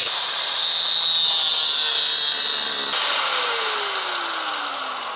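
Angle grinder with a cut-off wheel cutting through the rusted sheet-steel shock tower of a Mopar A-body, a steady high-pitched grinding. About three seconds in the wheel comes off the metal and the grinder winds down with a falling whine.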